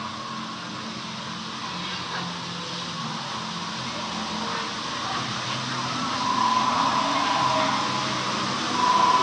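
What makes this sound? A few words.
ride ambience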